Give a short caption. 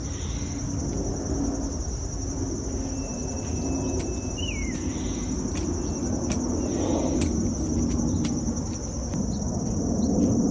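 A steady, high-pitched chorus of crickets running unbroken.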